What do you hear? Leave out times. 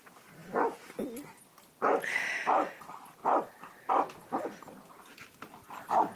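A dog barking repeatedly: about a dozen short barks, often in pairs, spread through the whole stretch.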